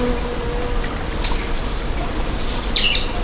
(bianaural) sharp corner of the trail. water is dugging deep depressions into the rock and flowing constantly with myriads of trickles. very peaceful atmosphere and soothing sounds of nature.